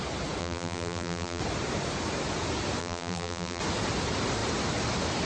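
Steady rushing hiss of falling water, slowly growing a little louder.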